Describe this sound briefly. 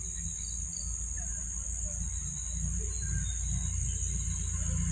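Insects trilling steadily at a high pitch.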